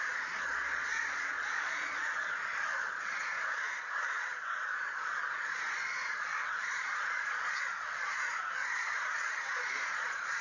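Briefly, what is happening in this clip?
A large flock of crows cawing without pause, many calls overlapping into one dense din: alarm calling by crows gathered over a fallen, injured crow.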